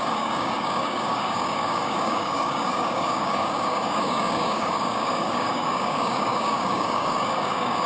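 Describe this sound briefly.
Small handheld gas torch burning with a steady hiss, its blue flame played over a welding lead.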